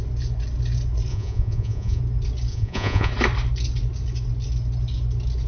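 Sugar sprinkled by hand over pastries on a parchment-lined sheet pan: a fine, irregular crackling patter of falling grains, with a denser rustle about three seconds in, over a steady low hum.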